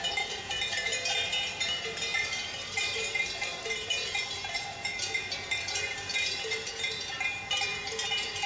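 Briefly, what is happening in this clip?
Swiss cowbells on a grazing herd of cows, many bells clanking irregularly and overlapping in a continuous jangle of ringing tones as the cows move their heads.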